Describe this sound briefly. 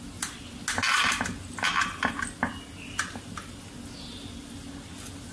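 Metal knife clicking and scraping against a glass baking dish while working into a baked brownie, in scattered short bursts.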